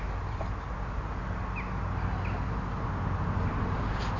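Small wood fire burning in a stainless folding stick stove, a steady low rushing that slowly grows louder, with a few sharp clicks about four seconds in.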